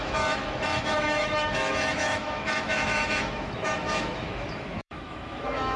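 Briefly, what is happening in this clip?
Truck air horns sounding several tones at once.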